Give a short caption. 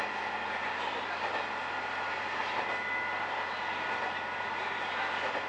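Diesel railcar running along the track, heard from inside the car: a steady drone with a high whine and a few faint clicks of wheels over rail joints.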